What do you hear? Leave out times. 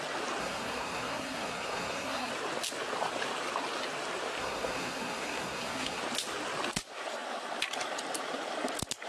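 Shallow stream running steadily over rocks.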